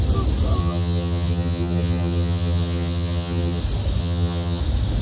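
Distant crowd voices murmuring over a steady hiss and low rumble of outdoor ambience.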